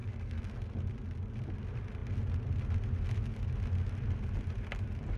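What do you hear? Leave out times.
Cabin noise of a car driving on a wet road in the rain: a steady low rumble of engine and tyres with the hiss of rain and spray.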